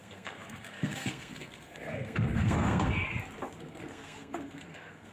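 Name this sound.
handling noise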